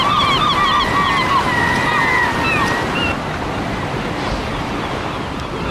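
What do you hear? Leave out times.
Sea surf with gulls giving two quick runs of repeated calls.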